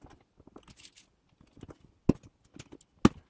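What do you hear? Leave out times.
A blade cutting slowly through a small plastic part, making sharp clicks at irregular intervals, about five loud ones with fainter ticks between.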